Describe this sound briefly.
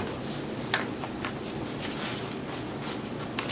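Small pieces of raw squirrel meat being turned over and handled by hand on a paper bag: faint scattered taps and paper rustles.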